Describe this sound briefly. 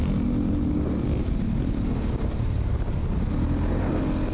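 Honda motorcycle engine running while riding, a steady drone that eases off and picks up again a few times, under heavy wind rush and road rumble on the helmet-level microphone.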